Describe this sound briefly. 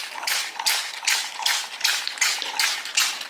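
Trigger spray bottle squeezed over and over.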